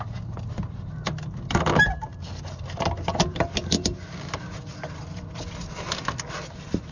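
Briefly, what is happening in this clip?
Handling noise from fitting a bulb into the back of a Honda Pilot headlight housing: scattered small clicks and knocks of plastic and metal with rubbing of the rubber dust boot.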